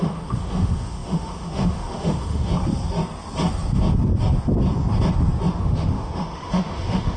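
Steam locomotive C11 123, a tank engine, working a short train: hissing steam and chuffing exhaust beats over the low rumble of the train. The beats are uneven at first and settle to about three a second from about halfway.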